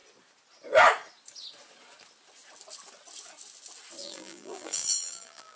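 A dog barking in single short barks, a loud one about half a second in and another near the end, with fainter sounds between.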